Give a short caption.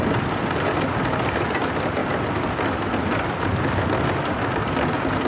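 Heavy rain pattering on window glass, steady throughout, with individual drops ticking sharply here and there.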